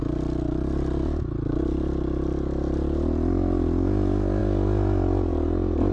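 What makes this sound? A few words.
dirt bike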